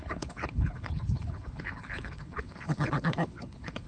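Ducks quacking in a feeding flock, with a run of quick quacks about three seconds in, over short clicks of bills pecking grain off the ground.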